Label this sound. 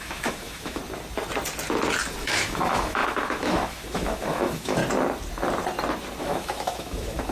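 alarm clock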